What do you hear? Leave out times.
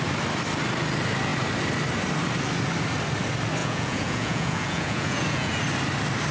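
Steady road traffic noise: motor vehicles running along the road.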